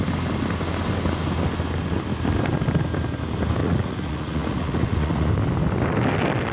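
Motorcycle engine running steadily on the road, with wind noise on the microphone.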